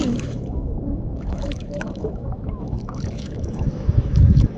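Seawater sloshing and splashing against a camera held at the water's surface, with a low rumble that swells about four and a half seconds in.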